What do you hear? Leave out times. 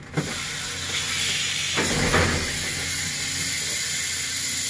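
Pressurised refrigerant hissing out of an air-conditioning unit as an excavator grapple crushes it.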